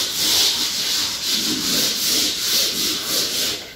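Chalkboard duster being rubbed back and forth across a blackboard, a dry rubbing hiss that swells with each stroke, about two strokes a second; it stops just before the end.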